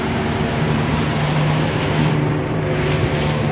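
Portable pulse-jet thermal fogging machine running steadily, a continuous low drone.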